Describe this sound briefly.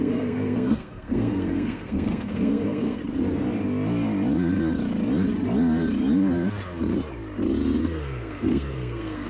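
Yamaha YZ125X two-stroke enduro dirt bike being ridden, its engine revving up and dropping back again and again as the throttle is worked, with occasional knocks.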